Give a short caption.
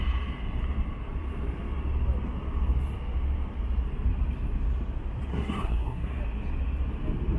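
Wind buffeting the microphone in a steady, gusty low rumble.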